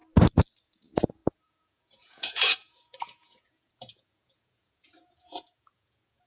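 A few short clicks and knocks, then a brief soft rustle about two and a half seconds in, from boiled spinach being handled into a steel mixer-grinder jar; the grinder is not running.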